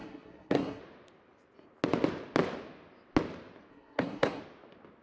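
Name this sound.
fireworks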